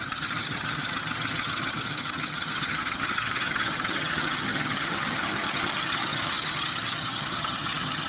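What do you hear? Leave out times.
A biplane's radial engine idling steadily with its propeller turning, run up after minor mechanical adjustments.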